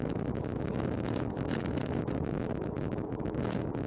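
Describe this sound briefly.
Wind buffeting the microphone of a camera moving along a road: a loud, steady rush broken by many short gusts.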